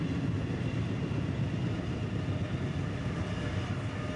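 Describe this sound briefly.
Sydney Trains Waratah double-deck electric train passing at speed: wheels rumbling on the rails under a steady high electric whine.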